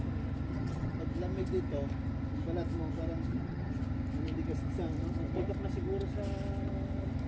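People's voices talking on and off over a steady low rumble that holds through the whole stretch.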